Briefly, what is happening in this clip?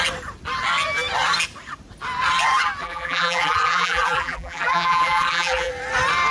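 Flock of domestic geese honking over and over, many calls overlapping, as they crowd in to be fed.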